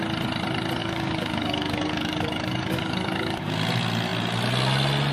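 Small motor of a DIY mini construction vehicle running steadily. Its tone switches abruptly to a lower hum about two-thirds of the way through, and that hum rises slightly.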